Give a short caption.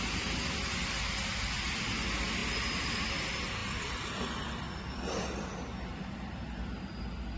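Three-side jar label applicator running.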